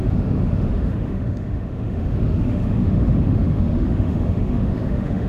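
Car road noise heard from inside the moving car: a steady low rumble of tyres and engine while driving on a highway.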